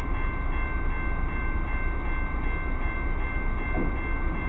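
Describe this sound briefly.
Railroad crossing bell ringing steadily with the crossing signals activated, over a diesel truck engine idling.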